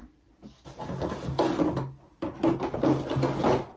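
Makeup brushes and cosmetics being handled and put down while someone searches for the right brush: rustling and several short knocks.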